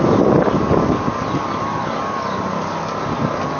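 Wind noise on the microphone over steady outdoor traffic background, with a faint steady whine running underneath.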